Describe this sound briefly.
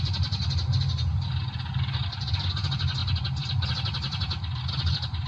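Flock of small birds chattering, many overlapping high chirps without a break, over a steady low rumble.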